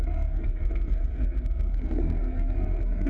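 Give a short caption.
Polaris RZR side-by-side's engine running steadily while driving on a dirt track, heard from on board.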